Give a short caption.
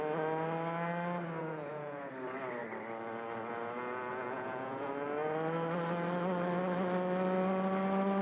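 Two-stroke racing kart engine at racing speed, heard from the driver's seat.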